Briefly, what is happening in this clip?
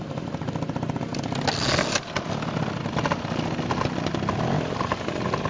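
Two-stroke GasGas trials motorcycle engine running and being blipped on the throttle, the pitch rising and falling repeatedly.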